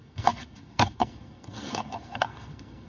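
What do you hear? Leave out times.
A car key being handled.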